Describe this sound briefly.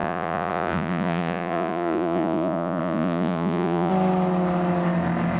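Historic competition cars' engines at full throttle on a hill-climb, passing close one after another, one of them an Alfa Romeo Alfetta coupé. The revs rise and drop again and again through gear changes.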